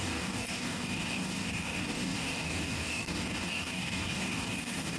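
Steady mechanical hum with a faint constant high whine, heard from inside a parked van, broken by two short clicks about two and a half seconds apart.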